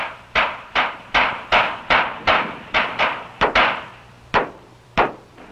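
Hammer blows driving nails into wooden boards, about two to three strikes a second, each with a short ring, stopping near the end.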